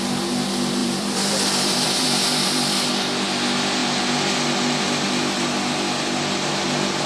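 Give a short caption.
Rice mill machinery running.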